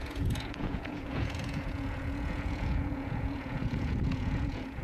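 Wind buffeting the microphone of a bicycle riding along at about 19 km/h, with uneven low rumbling, a steady low hum, and two sharp clicks about a second in.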